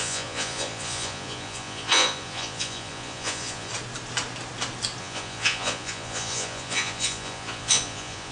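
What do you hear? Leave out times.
Close-up eating sounds of a person eating a noodle soup: wet chewing and mouth clicks.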